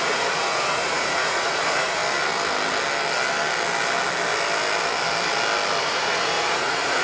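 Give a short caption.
A 50 W fiber laser engraver is marking text into a black-coated aluminum card, making a steady buzzing, hissing sound whose pitch wavers as the beam scans.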